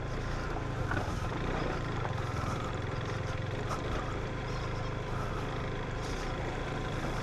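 Motorcycle engine running steadily at low speed, pulling through a pebbly stream crossing, with a constant rushing noise over it.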